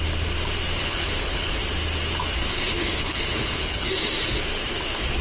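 Computer mouse clicking a handful of times, scattered and unhurried, as Bezier points are placed and adjusted, over a steady low electrical hum. A short hiss comes about three and a half seconds in and a soft low thump near the end.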